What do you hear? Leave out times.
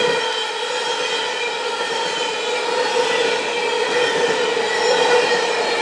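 Coal train's freight cars rolling past a grade crossing, their wheels clattering steadily over the rails. Over the clatter runs a steady high metallic ringing.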